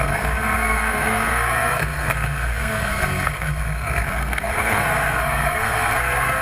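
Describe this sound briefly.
BMW Compact rally car's engine driven hard at racing pace, heard from inside the cabin. The revs climb and drop again and again with gear changes and lifts off the throttle, over a steady low road and tyre rumble.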